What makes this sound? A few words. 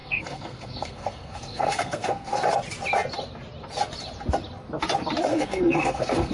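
pigeon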